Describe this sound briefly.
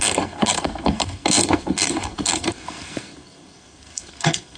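A three-jaw gear puller being worked on a chainsaw crankcase, its screw turned with a ratchet: several runs of sharp ratchet clicks.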